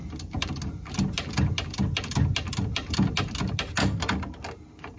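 Hand ratchet clicking in a quick, even run, about five clicks a second, with one louder metal knock about four seconds in.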